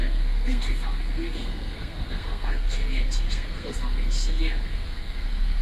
東港漁港, Donggang Township - In the cabin
In the cabin, Information broadcast by boat
Donggang Township, 東港渡船碼頭[民營], 1 November 2014, 12:30